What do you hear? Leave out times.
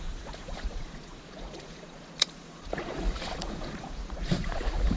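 Wind buffeting the microphone.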